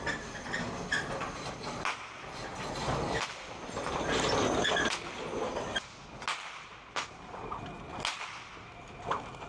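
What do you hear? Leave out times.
A long whip cracked again and again by a rider on horseback.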